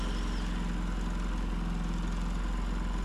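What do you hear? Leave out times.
Predator 3500 inverter generator's small single-cylinder four-stroke engine running at a steady speed to warm the oil before an oil change.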